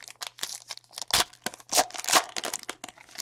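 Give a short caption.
Foil wrapper of a trading card pack being torn open and crinkled.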